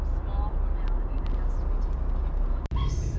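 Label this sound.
car interior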